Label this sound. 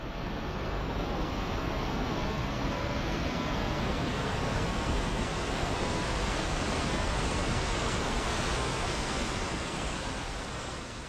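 rushing water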